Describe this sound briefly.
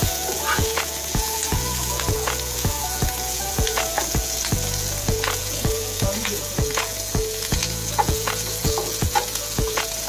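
Meat and sliced onions sizzling as they stir-fry in a coated frying pan, with a flat metal spatula repeatedly scraping and clacking against the pan as the pieces are turned.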